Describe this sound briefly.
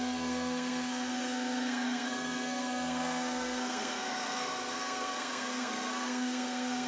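High-speed spindle motors of a Zhan Fei SDC-1500 CNC mortising machine running with a steady whine.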